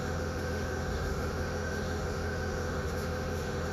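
Steady electrical hum, an unchanging drone of several fixed pitches under faint hiss, with no distinct work sounds.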